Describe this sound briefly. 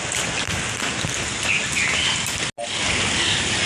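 Steady rain falling, with many sharp clicks of drops and a few short bird chirps.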